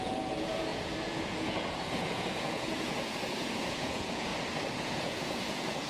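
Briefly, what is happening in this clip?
JR West 223 series electric rapid train passing through a station at speed: a loud, steady rush of wheels on rail and moving air.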